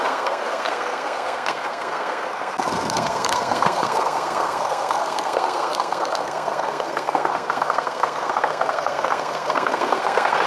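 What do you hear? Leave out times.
Large-scale model train running past on the track, its wagon wheels clicking and rumbling over the rails, louder as it passes close.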